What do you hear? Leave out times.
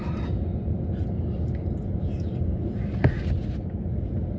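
Steady low rumble inside a parked vehicle's cabin.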